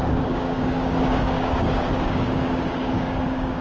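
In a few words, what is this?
trolling motor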